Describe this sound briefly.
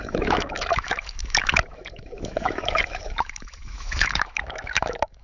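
Underwater sound heard through an action-camera housing: a muffled rush of water and gurgling bubbles that swells and fades, with scattered sharp clicks and knocks.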